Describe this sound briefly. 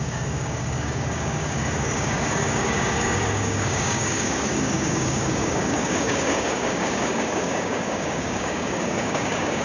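CN freight train cars rolling past at close range: a continuous rumble of steel wheels on rail with a clickety-clack over the rail joints, and a thin, steady, high wheel squeal above it.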